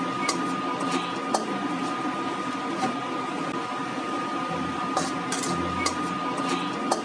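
Metal spatula stirring and scraping grated coconut and anchovies in a stainless steel wok over a steady frying hiss, with sharp clinks now and then as the spatula strikes the pan.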